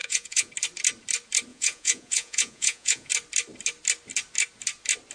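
Clock ticking steadily, about four ticks a second, in an even tick-tock rhythm.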